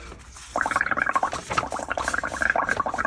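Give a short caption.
Air blown through a straw into a tub of soapy paint, bubbling and gurgling continuously.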